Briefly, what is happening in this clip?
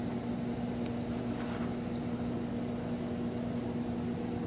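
Steady electric hum of running aquarium equipment, with a few faint clicks now and then.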